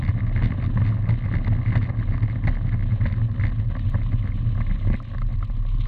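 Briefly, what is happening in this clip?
Piston engine and propeller of a single-engine high-wing light aircraft, running while the plane taxis.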